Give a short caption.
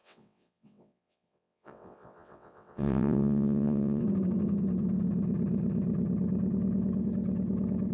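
A 1997 Kia Sephia's four-cylinder engine cold-starts through a straight-piped exhaust.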